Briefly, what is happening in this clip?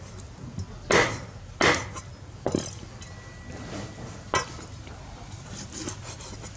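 A cleaver chopping raw chicken into pieces on a thick wooden chopping block.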